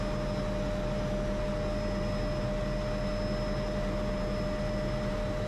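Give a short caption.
MD500E helicopter's turbine engine and rotor running steadily after landing, heard from inside the cabin: an even rush with a constant high whine over it.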